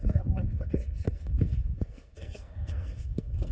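Boots crunching on snow-covered lake ice as someone walks up: irregular crunches and clicks over a low rumble of wind on the microphone, with faint voices.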